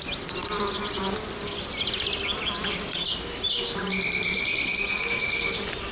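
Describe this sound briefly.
Forest ambience.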